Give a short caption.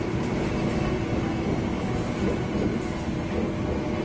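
Interior running noise of an MTR IKK-train electric multiple unit between stations.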